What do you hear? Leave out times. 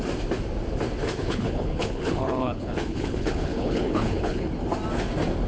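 Train running along the track, heard from inside a carriage: a steady rumble with frequent clicks and clacks of the wheels over the rails.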